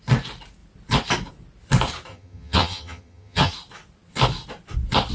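Kitchen knife slicing red sweet pepper into strips on a wooden cutting board: a short knock of the blade on the board about every three-quarters of a second, eight cuts in all.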